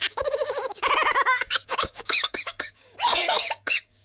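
A high-pitched voice giggling and laughing in quick bursts, with short squealing syllables in between.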